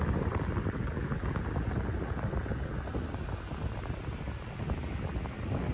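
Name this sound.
wind noise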